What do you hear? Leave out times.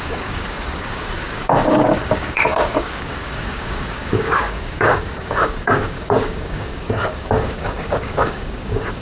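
Wooden spoon stirring rice in a non-stick frying pan.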